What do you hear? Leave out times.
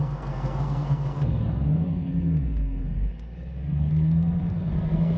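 The 1966 Sunbeam Tiger's rebuilt 260 cubic inch Ford V8 with a two-barrel carburettor idles steadily just after starting.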